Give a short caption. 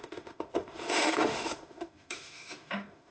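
Hands handling and opening a cardboard toy box: scattered taps, scrapes and rustles of cardboard.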